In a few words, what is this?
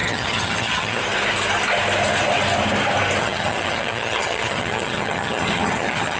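water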